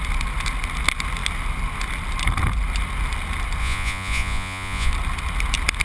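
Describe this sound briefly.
Truck driving at steady speed: a continuous low rumble of engine and road noise with no changes, and a few faint ticks.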